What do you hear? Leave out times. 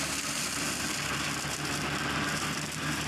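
Fiat 780 tractor's diesel engine running steadily under load, driving a PTO flail mulcher that shreds dry corn stalks with a constant rushing hiss.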